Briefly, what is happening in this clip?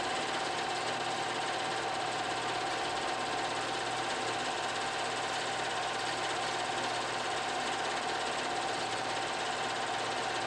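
Movie projector running steadily: a constant mechanical whir and clatter with one steady tone.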